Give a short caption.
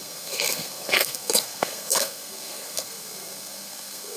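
White glue slime being squeezed and kneaded by hand in a plastic bowl, giving a run of sharp, wet pops and clicks as it is squished. A lull while it is stretched out.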